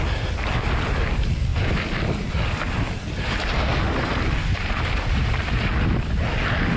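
Wind buffeting the microphone of a bike-mounted action camera during a fast mountain-bike descent, a heavy rumble mixed with the noise of tyres rolling over a dry dirt trail. The hiss rises and falls in surges every second or two.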